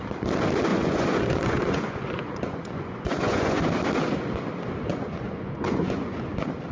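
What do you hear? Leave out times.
A 144-shot 25 mm fireworks cake (Alpha Fireworks' The Vault) firing: a rapid run of shots and bursts.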